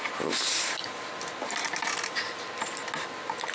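Scattered small clicks and taps, the sharpest about three seconds in.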